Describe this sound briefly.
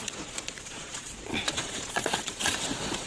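Leaves and twigs of a wild mango tree rustling and crackling as branches are pushed aside and fruit picked: scattered sharp snaps.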